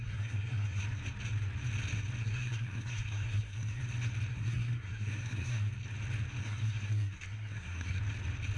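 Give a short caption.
Suzuki Samurai's four-cylinder engine running at a steady cruise, a constant low drone mixed with road and wind noise, picked up by a camera on the bonnet.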